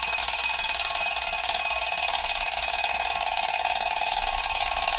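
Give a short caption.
Timer alarm going off as the countdown reaches zero: a loud, continuous, high-pitched alarm tone.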